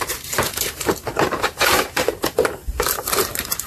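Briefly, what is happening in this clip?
Clear plastic packaging bags crinkling as they are handled, in short, irregular crackles.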